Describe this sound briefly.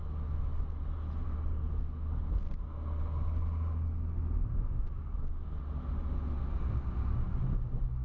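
Volkswagen Polo driving, its engine and road noise heard from inside the cabin as a steady low drone.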